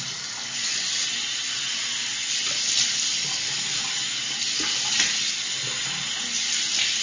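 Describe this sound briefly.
Bathroom sink faucet running steadily into the basin, with hands scooping and splashing water to rinse foaming cleanser off the face.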